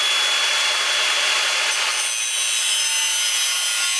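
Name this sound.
power drill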